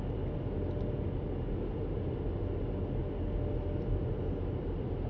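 Steady low rumble of a car heard from inside its cabin, with a faint steady hum over it for the first few seconds.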